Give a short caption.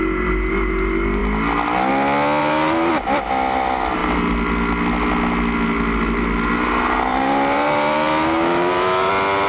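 A 2016 Aprilia Tuono V4 1100 Factory's V4 engine through a baffled Austin Racing GP1R exhaust, revving up under acceleration, dipping briefly at gear changes and falling away under braking, several times over. Wind rushes past the microphone at speed.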